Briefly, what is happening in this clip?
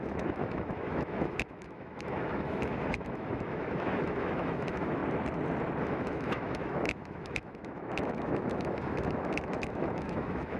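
Wind rushing over the microphone of a camera on a racing bicycle, with tyre and road noise, rising and falling with frequent sharp clicks and rattles.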